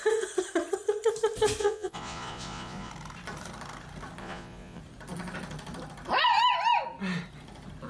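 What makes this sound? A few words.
dog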